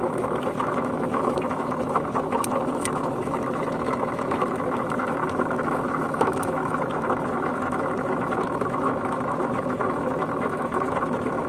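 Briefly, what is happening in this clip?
A small engine running steadily.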